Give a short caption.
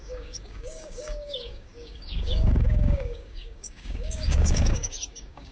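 European goldfinch twittering, with quick high chirps in a continuous stream.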